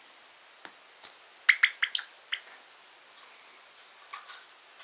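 Java sparrow making small, sharp clicks: a quick run of about four around one and a half seconds in, with fainter single ones scattered through the rest. The owner wonders whether these are sneezes.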